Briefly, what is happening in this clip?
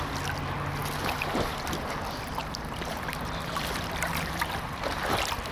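Lake water sloshing and splashing right at a camera held at the surface.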